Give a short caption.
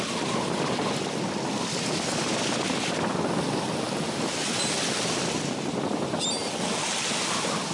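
Wind gusting across the microphone over the steady wash of surf on the shore.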